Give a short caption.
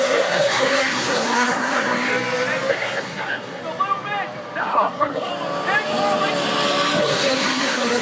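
Off-road race truck engines running at high speed on a dirt track.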